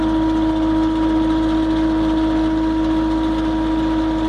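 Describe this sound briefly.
MultiOne mini loader's engine and hydraulics running steadily under load, driving a finger bar hedge cutter, with a constant droning tone.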